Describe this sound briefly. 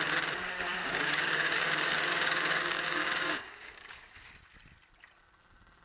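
Radio-controlled powerboat's motor heard from on board, running steadily at speed with water and spray noise.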